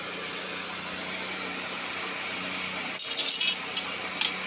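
Long iron tandoor rods clinking: a quick cluster of metallic clinks about three seconds in, then a few single clinks, over a steady low hum.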